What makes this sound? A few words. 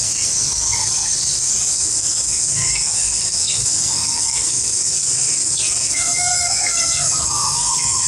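insects and birds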